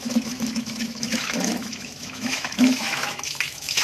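Tap water pouring and splashing into a plastic bucket as hands rub the inside clean. Near the end the water is tipped out in a splashing gush.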